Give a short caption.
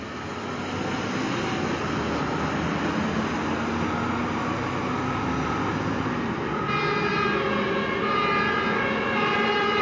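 German two-tone fire-engine sirens from several fire trucks, each alternating between a high and a low note, out of step with one another.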